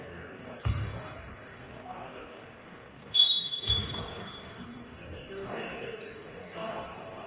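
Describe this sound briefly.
Basketball bouncing on a hardwood gym floor during live play, repeated sharp knocks, mixed with players' unclear shouts and calls echoing in a large hall.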